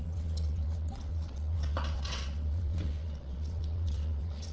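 A steady low hum, with a few light clinks of ceramic plates on a tiled floor a little over one and a half seconds in as small monkeys pick food from them.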